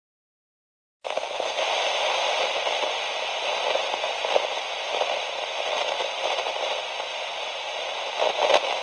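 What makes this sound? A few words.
static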